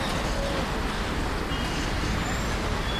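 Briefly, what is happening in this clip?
Steady road-traffic noise: a continuous low rumble with no single vehicle standing out.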